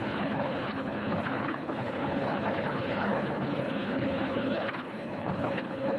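Case CX210 tracked hydraulic excavator's diesel engine running steadily under load, with a held whine and scattered knocks and clatter of stone rubble as the bucket works through the demolished masonry.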